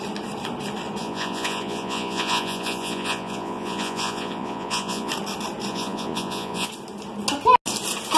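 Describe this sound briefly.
Scissors snipping through paper, many short irregular snips and paper rustles over a steady background hum.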